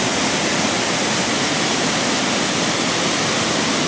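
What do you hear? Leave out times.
A 120-foot waterfall pouring, a steady, even rush of falling water with no change throughout.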